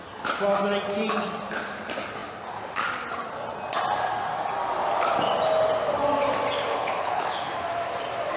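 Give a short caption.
Pickleball paddles striking a hard plastic ball in a rally: a series of sharp, irregular pops.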